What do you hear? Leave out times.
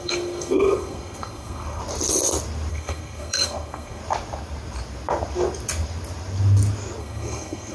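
Close-up eating sounds: a mouthful of Korean guksu noodles slurped in and chewed, with small clicks of plastic chopsticks.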